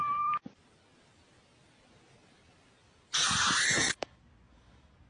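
A kitten's single short, high, steady mew. About three seconds in comes a loud, harsh hissing burst lasting under a second, the loudest sound here.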